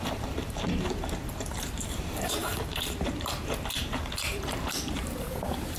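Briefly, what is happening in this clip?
A woman biting and chewing whole octopus in a spicy sauce: wet mouth clicks and smacks come irregularly all through.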